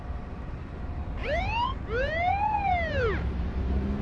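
A wolf whistle: a short rising note, then a longer note that rises and falls, over a low steady rumble.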